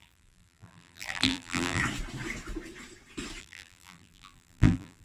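Cold tap water poured from plastic containers into a plastic bucket, splashing from about a second in and tailing off over a couple of seconds. A short knock comes near the end.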